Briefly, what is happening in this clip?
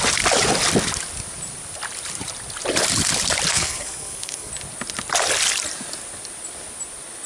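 A hooked bass thrashing and splashing at the surface right beside a kayak as it is landed, in three bursts of splashing.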